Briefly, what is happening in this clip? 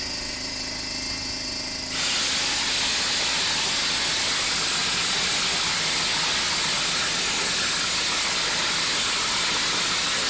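Compressed air rushing through a stucco hopper gun as it sprays cement mortar onto a wall, a loud steady hiss.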